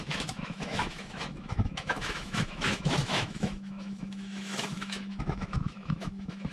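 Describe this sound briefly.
Rustling of foam packing wrap with irregular clicks and knocks as the parts of a newly delivered electric trike are unwrapped and handled, over a steady low hum.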